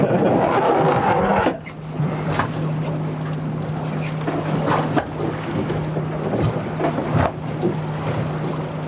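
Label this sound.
boat engine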